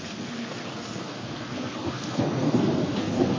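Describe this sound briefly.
Thunder rumbling over steady rain.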